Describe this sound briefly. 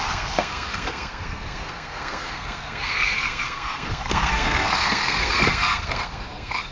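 Several 1/8-scale RC truggies racing, their small engines whining and rising and falling in pitch as they accelerate and brake. A short beep sounds a few times.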